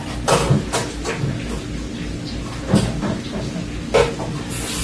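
A few separate knocks and clicks of kitchen utensils and cookware being handled, then near the end a steady hiss of food sizzling in a frying pan sets in.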